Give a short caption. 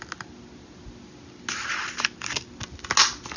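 Plastic Blu-ray case being handled: a few sharp snapping clicks as the case is opened and shut.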